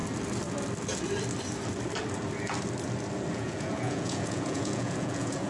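Cabbage paratha frying in oil in a pan on a gas stove: steady sizzling over a low rumble, with a few light clicks. The sound drops away abruptly about five and a half seconds in.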